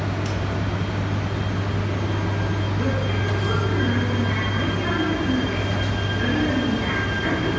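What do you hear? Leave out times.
Shinkansen train at a platform during the uncoupling of its two sets.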